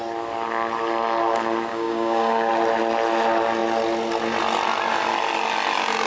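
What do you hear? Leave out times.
Propeller aircraft flying past, a droning hum of several steady tones.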